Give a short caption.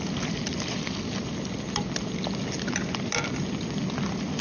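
Sliced starch sausage sizzling steadily as it stir-fries in a small pan on a gas camping stove.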